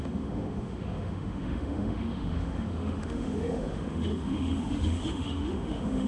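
Outdoor ambience with a steady low rumble and faint small birds chirping, a few chirps together near the end. The sound cuts off suddenly at the end.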